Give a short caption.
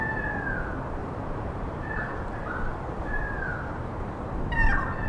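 Birds calling outdoors.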